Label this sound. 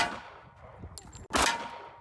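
gunshot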